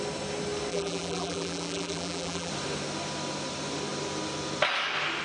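CNC router machinery running with a steady hum and faint whine. About five seconds in, a sudden burst of hiss comes in as the low hum drops away.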